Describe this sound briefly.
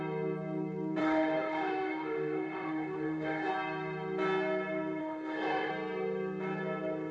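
Church bells ringing together in a partial peal, only some of the tower's bells sounding.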